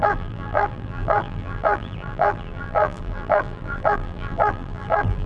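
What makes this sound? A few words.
dog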